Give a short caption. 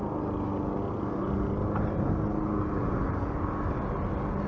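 Bicycle riding on an asphalt road: steady tyre rolling noise and wind on the handlebar camera's microphone.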